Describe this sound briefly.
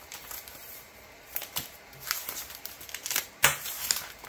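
Photocards and plastic binder pages being handled.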